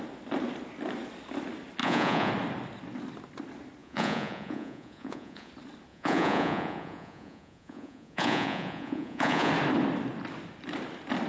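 A squad of drill cadets marching in step on a gym's hardwood floor, about two footfalls a second, then five loud stamps of feet, each ringing out in the hall's long echo, as the squad halts and stands in formation; the marching steps resume near the end.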